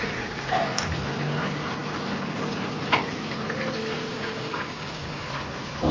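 Hand mixing dry flour and cornmeal in a stainless steel bowl for dumpling dough: faint rubbing and scraping with a few sharp clicks.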